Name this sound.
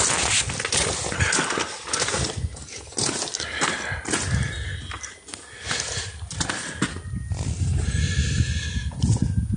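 footsteps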